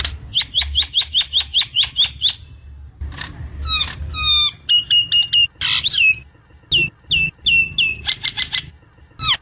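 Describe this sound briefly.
Jalak nias myna singing: short bursts of sharp whistled notes and rapid chattering trills, repeated phrase after phrase with brief pauses.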